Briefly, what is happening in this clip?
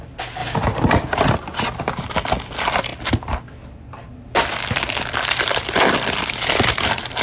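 Trading-card hanger box packaging being opened: cardboard and plastic wrap torn and crinkled in several bursts of rustling.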